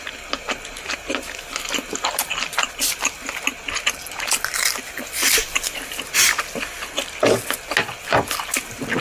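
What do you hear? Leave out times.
Close-miked mukbang eating sounds from raw squid.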